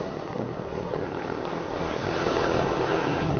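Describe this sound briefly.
Motorcycle engines droning steadily on the move, the riding vehicle's own engine mixed with a convoy of motorcycles around it, with a few brief dips in the drone.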